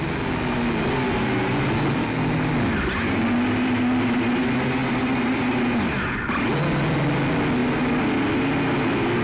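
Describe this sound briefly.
Syma X5C quadcopter's small brushed motors and propellers whirring loudly, heard up close through the drone's onboard camera, the pitch drifting up and down as the throttle changes, with a steady high whine over it.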